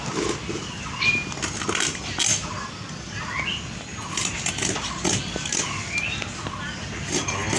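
Sharp clicks and knocks of fish flesh and bone being cut against a boti, a curved blade fixed on a floor stand, coming at irregular intervals with the loudest about two seconds in. Faint short chirps sound between the cuts.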